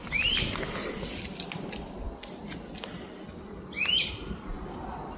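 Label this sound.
bird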